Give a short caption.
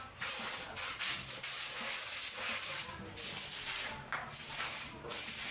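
Compressed air blowing from a blow gun on a coiled air hose.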